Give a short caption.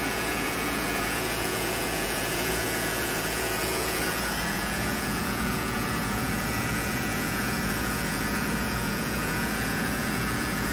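McCormick C100 Max tractor engine running steadily under load while pulling a five-furrow reversible plough through the soil, heard from inside the cab.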